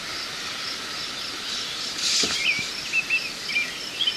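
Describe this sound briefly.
Pencil on paper.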